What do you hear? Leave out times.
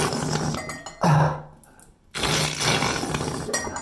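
A person sniffing salt water up one nostril from a spoon as a saline sinus rinse: four long, wet, hissing sniffs, each ending in a short, louder burst of breath.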